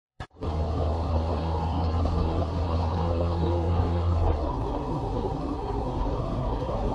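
Silence, a click about three quarters of half a second in, then steady engine and road noise inside a car driving at about 55 km/h, picked up by its dash cam. A low hum drops away a little under four and a half seconds in while the road noise goes on.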